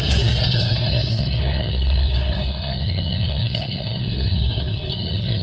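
Interior of a NefAZ 5299-40-57 city bus running on compressed natural gas: a steady low engine drone heard from inside the passenger cabin.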